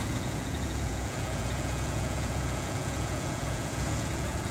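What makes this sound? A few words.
combine harvester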